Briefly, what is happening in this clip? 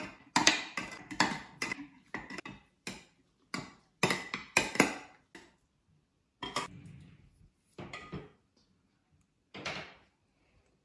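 A metal ladle knocking and scraping against glass as mashed plums are ladled from a glass bowl into a glass jar.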